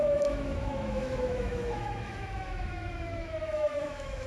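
Tokyu 9000 series electric train's VVVF inverter and traction motors whining, several tones falling steadily in pitch over the rumble of the running gear, as the train slows under braking. A new falling tone takes over about two seconds in.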